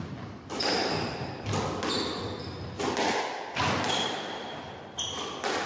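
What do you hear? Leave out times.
Squash rally: repeated sharp hits of the ball off rackets and the court walls, echoing in the enclosed court, mixed with short squeaks of the players' shoes on the wooden floor.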